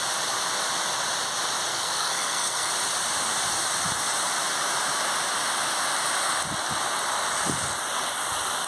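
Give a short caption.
Rain falling steadily: an even, dense hiss without lulls.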